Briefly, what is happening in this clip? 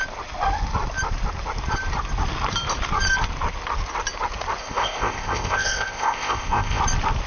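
A dog running hard on a dirt trail, heard from a camera strapped to its harness: quick rhythmic panting and footfalls over rumbling wind and harness-rattle noise.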